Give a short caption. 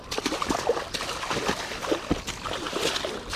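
Repeated splashing and sloshing in shallow seawater as a hooked silver (coho) salmon thrashes and an angler in waders wades in to grab it.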